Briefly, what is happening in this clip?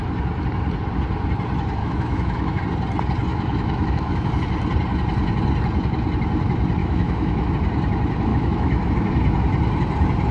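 A railway locomotive drawing near slowly, its steady engine and machinery running sound growing gradually louder.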